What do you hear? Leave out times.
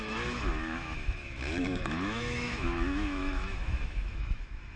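2023 Kawasaki KX250F's four-stroke single-cylinder engine at race pace. Its pitch climbs and drops again and again as the throttle is opened and chopped and the gears change, over a constant rush of wind and dirt noise.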